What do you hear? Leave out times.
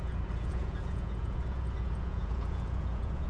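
Steady low drone of a Volvo truck's engine and road noise, heard inside the cab at highway speed.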